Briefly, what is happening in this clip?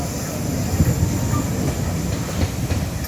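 Metre-gauge steam tank locomotive 99 6001 moving slowly as a light engine, running round its train, with wheels clicking over rail joints and the running gear clanking.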